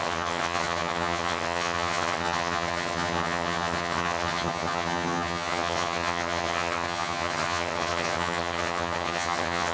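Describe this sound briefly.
Steady rain falling during a rainstorm, an even, constant hiss.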